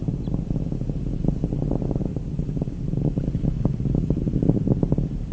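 Atlas V rocket's RD-180 first-stage engine: a deep, steady rumble with irregular crackling.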